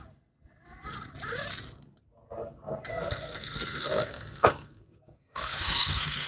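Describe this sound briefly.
WLtoys 12428 RC buggy's electric motor and gear drivetrain whirring in three throttle bursts, with tyre noise over stone paving.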